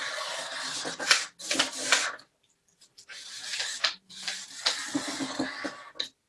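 Sharpie marker scratching across cardstock as a leaf outline is traced over to thicken it, in two long stretches with a short pause between them about two and a half seconds in.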